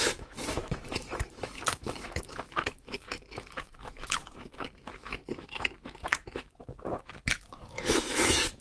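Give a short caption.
Close-miked mukbang eating: a man chewing mouthfuls of crayfish rice, with a rapid run of wet mouth clicks and several longer, louder bursts of noise between short pauses.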